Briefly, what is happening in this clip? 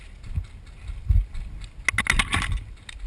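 Footsteps on dry, stony dirt and gear jostling against a body-worn camera, thudding irregularly.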